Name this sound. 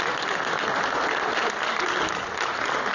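applause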